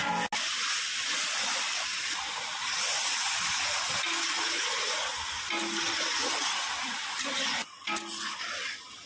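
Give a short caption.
Marinated chicken pieces going into hot oil and spice paste in a large iron kadai.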